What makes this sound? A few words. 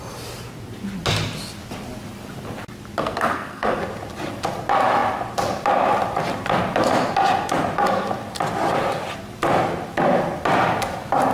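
knife on board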